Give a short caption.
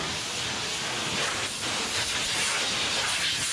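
Hot-water pressure washer spraying its jet onto steel calf pens: a steady hiss of high-pressure spray with uneven spatter as the water strikes the metal panels and the straw-covered ground.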